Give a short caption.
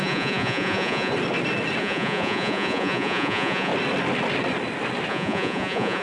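Passenger train at a station platform: wheels clattering and squealing as it runs in, with a murmur of voices.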